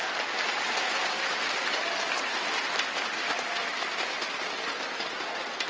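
Arena crowd applauding steadily, a dense patter of many hands clapping, as a badminton match is won.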